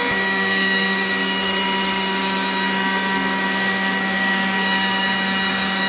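Glowforge Basic laser engraver running on its stock exhaust fan: a steady fan rush with several steady whining tones over a low hum. The pitch of the tones shifts slightly about a third of a second in. The stock fan is one the owner finds pretty loud.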